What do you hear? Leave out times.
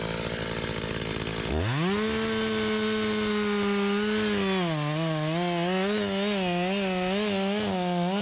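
Two-stroke chainsaw cutting into the base of a larch trunk. It idles.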